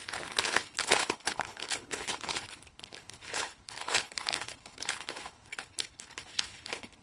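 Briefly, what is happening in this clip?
Small clear plastic bags of diamond-painting drills crinkling as they are handled.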